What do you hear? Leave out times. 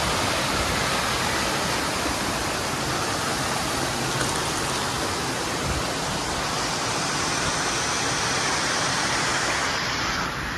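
Rocky mountain creek rushing and splashing over boulders in a steady hiss that grows gradually louder.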